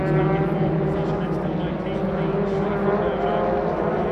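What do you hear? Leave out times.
Touring-car racing engines running on the circuit, heard as a steady pitched engine note that wavers slightly.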